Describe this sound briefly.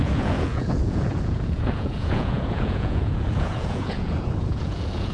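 Wind rushing and buffeting over the microphone of a skier's camera during a fast descent, mixed with the hiss of skis on groomed snow.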